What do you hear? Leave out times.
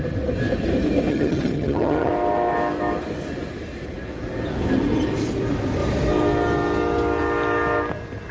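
Coaster commuter train passing close by: rumbling wheels with several horn blasts from its multi-note horn. After a cut, a train horn sounds farther off in the standard grade-crossing pattern of long, long, short, long.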